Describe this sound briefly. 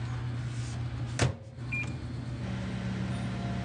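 Panasonic commercial microwave oven.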